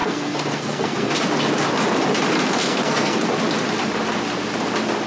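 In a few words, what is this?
breathing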